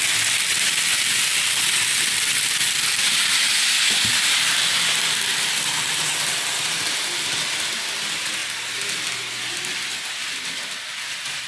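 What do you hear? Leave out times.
KATO 189 series N-scale model train running on the layout's track.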